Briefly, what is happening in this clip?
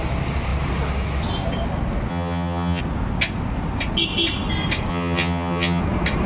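Steady street traffic rumble with several short vehicle horn toots and indistinct voices.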